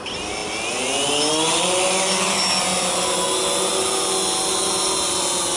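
DJI Phantom 2 Vision+ quadcopter's four electric motors and propellers spooling up for takeoff, heard through the drone's own camera. A whine rises in pitch and grows louder over about a second and a half as it lifts off, then settles into a steady hum as it climbs.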